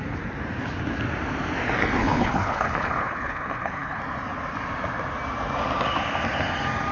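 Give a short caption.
Road traffic.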